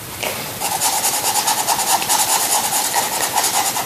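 Pink felt-tip pen colouring on paper: faint, quick, even back-and-forth strokes that begin about half a second in and keep on steadily.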